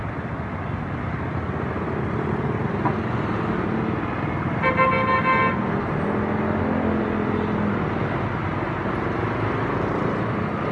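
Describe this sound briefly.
Steady road and engine noise of driving in city traffic.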